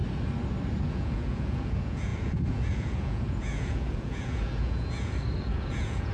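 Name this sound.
crow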